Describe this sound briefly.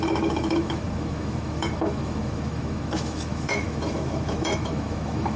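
Measuring cup clinking against the rim of a glass jar as plaster of Paris powder is poured and knocked out.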